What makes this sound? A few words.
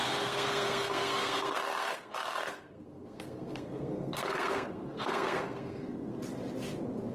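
cordless drill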